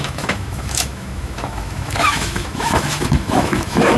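Rustling and light handling clicks of paper and a fabric backpack being handled, growing louder near the end.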